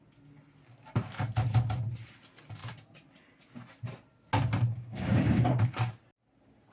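Baking paper crinkling and rustling under hands pressing and shaping small pastries on a tray, in two spells of about a second and a half, beginning about a second in and near four and a half seconds in.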